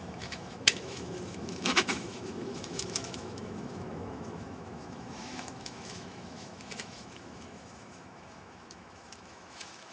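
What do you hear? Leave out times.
Backpack harness being put on and adjusted: nylon straps rasping through their buckles.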